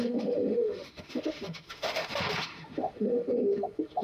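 Fancy pigeons cooing, several low coos overlapping throughout, with a brief rustling noise about two seconds in.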